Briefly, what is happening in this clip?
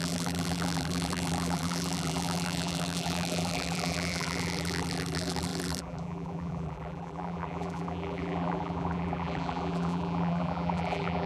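Supermarine Spitfire's V12 piston engine running steadily with its propeller turning as the fighter taxis.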